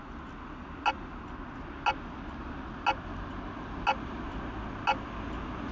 Malmö, Sweden - Red light signal
A classical sound of red light signal for pedestrians, in Sweden.
17 April 2019